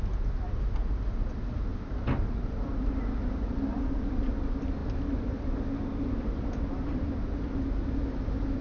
river ship deck, Märkisches Ufer, Berlin, Germany - cafe
Sonopoetic paths Berlin